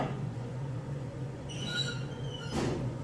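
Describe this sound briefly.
Kitchenware being handled.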